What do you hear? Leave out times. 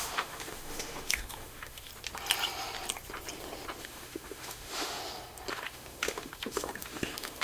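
Close-miked biting and chewing of a sushi burrito, with irregular wet mouth clicks and smacks and occasional crunches as the nori-wrapped rice and fillings are eaten.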